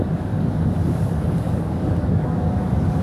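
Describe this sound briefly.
Steady drone of a ship's engine under way, with strong wind blowing across the microphone and the rush of a rough sea against the hull.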